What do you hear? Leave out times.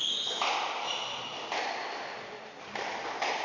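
Squash rally.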